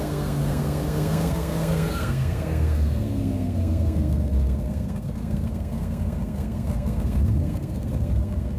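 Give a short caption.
Drag car engine revving hard through a burnout, with the hiss of spinning tyres.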